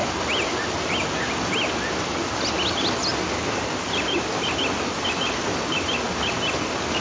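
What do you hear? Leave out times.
Steady rush of river water, with birds chirping over it in many quick short calls and now and then a brief whistled note.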